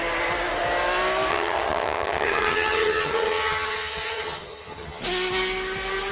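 Ferrari 333 SP's V12 racing engine heard onboard at high revs, its note rising under acceleration for about three and a half seconds. The sound drops briefly about four and a half seconds in, then comes back at a lower pitch.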